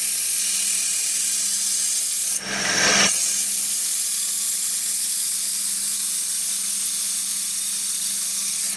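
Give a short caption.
A screwdriver turns a screw into wood with faint clicks and scrapes.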